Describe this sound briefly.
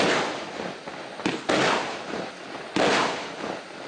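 Argento Hikaru 36-shot 25 mm fireworks cake firing in a steady sequence.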